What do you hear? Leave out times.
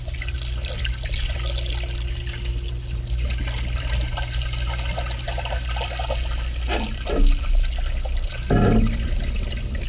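Scuba diver breathing underwater: the bubbling wash of exhaled air from a regulator heard through the water, over a steady low hum. The bubbling swells louder now and then.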